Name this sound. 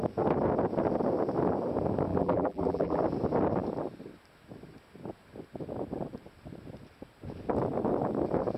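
wind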